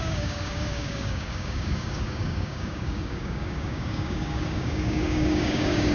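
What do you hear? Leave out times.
Whine of an RC mono speed boat's twin 2200kV brushless electric motors at speed.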